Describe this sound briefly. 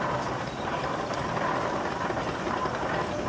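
Advance-Rumely steam traction engine rolling past at low speed, its gearing and moving parts giving a steady mechanical clatter.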